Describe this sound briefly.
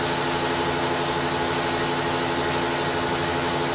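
Weiler Matador lathe running at a steady speed, its motor and gears giving an even hum with several held tones, while abrasive paper is held against the spinning workpiece to polish it.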